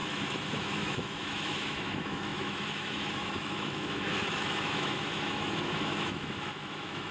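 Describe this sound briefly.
Massey Ferguson 3070 tractor's diesel engine running steadily under the load of pulling a three-furrow Kverneland plough through sod.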